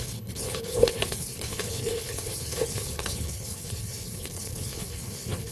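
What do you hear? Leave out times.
Chopped onions and garlic sizzling in a nonstick pot, sautéing until fragrant, with a wooden spatula scraping and tapping against the pan now and then.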